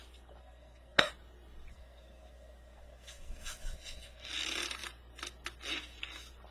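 Drinking through a straw from a large lidded plastic cup. A sharp click comes about half a second in, then several short sucking hisses through the straw with small clicks near the end.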